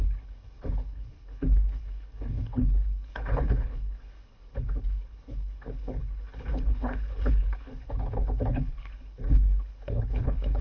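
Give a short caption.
A hooked fish thrashing and splashing at the surface beside a plastic fishing kayak, with knocks and bumps against the hull.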